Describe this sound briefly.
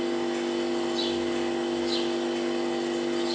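House sparrows chirping.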